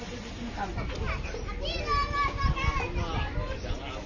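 Children's voices calling and chattering in the background over a low steady rumble, with no clear words.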